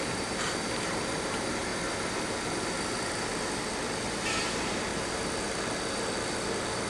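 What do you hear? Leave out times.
Canning-line machinery running: a steady mechanical clatter with a faint hum, and a few sharp clicks.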